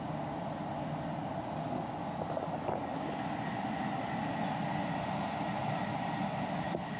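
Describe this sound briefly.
Newly installed 5-ton HVAC system running, heard at the indoor unit: the steady rush of the direct-drive blower moving air, with a faint steady high tone over it. A couple of light clicks.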